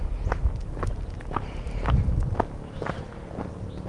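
Footsteps of a person walking, about two steps a second at an even pace.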